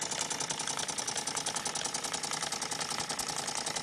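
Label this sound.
model steam engine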